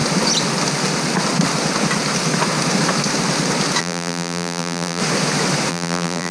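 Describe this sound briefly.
Steady rain falling, with scattered drops landing as irregular sharp ticks.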